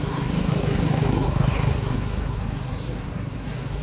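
A passing motor vehicle: its engine rumble swells to its loudest about one and a half seconds in, then fades. A brief high chirp is heard near the middle.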